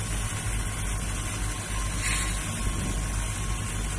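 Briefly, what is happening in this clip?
Crawler crane running steadily, with two loud hissing bursts from its machinery.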